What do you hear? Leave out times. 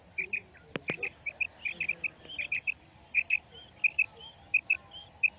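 Recorded call of a female quail (batair), the kind played as a lure for quail hunting.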